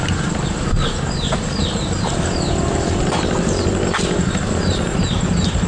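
Outdoor ambience: a bird repeating short, falling chirps over a steady high-pitched whine and a low rumble, with a few faint knocks, the sharpest about four seconds in.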